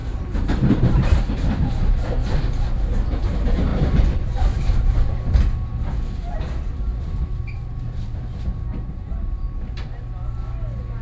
Gongliao Dist., New Taipei City - inside the Trains